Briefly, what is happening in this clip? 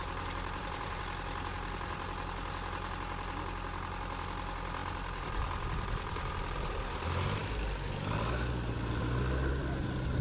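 A 4x4's engine running steadily.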